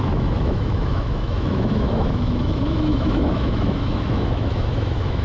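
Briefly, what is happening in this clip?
Motorcycle running steadily while being ridden, with heavy wind rumble on the microphone.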